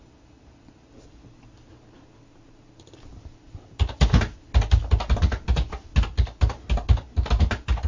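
Typing on a computer keyboard: a single keystroke, a pause of about four seconds with only a faint tap or two, then a quick, irregular run of keystrokes from about three and a half seconds in.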